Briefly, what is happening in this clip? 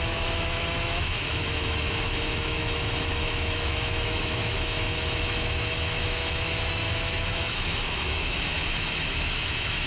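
Wind rushing over a helmet-mounted camera on a moving sportbike, under the bike's engine running.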